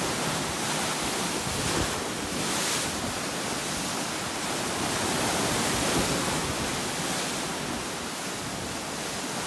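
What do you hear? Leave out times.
Lake waves surging against sandstone ledges and boulders and churning into white water, a steady rushing surf that swells and eases with each wave.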